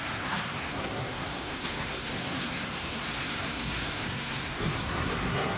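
Fire hose jet spraying water onto wet asphalt, a steady hiss and splash. A low engine rumble joins about four and a half seconds in.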